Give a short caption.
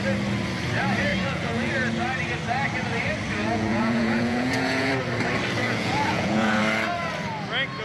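Several race car engines running around a dirt track together, their pitch rising and falling as the cars speed up, slow and pass.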